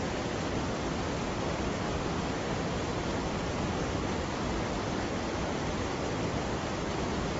Farmland irrigation waterways
Zoom H2n MS+XY